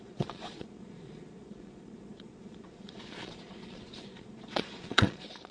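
Handling noises close to the microphone: a few sharp clicks and taps, loudest in a cluster about five seconds in, over a faint steady hum.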